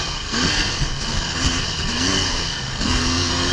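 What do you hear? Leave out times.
Dirt bike engine being ridden hard.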